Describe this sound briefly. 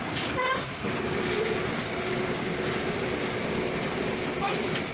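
Pile-drilling rig and site machinery running steadily.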